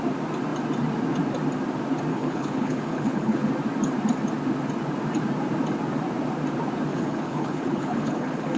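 Pen stylus tapping and clicking on a tablet screen while writing, many small irregular ticks over a steady low hum of room or microphone noise.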